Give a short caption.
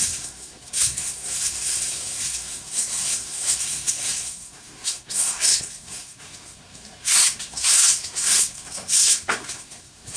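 Dry brushwood twigs rustling and snapping as they are broken and packed by hand into a tandır pit oven as kindling.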